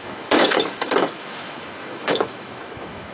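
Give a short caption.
Metal hand tools clanking and rattling as they are handled and set down on the truck's fender.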